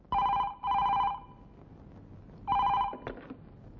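Telephone ringing with a double ring, then a third ring cut short by a click as the handset is picked up.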